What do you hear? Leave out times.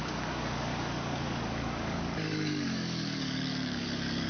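McLaren twin-turbo V8 idling, with several short throttle blips, each a quick rise and fall in pitch.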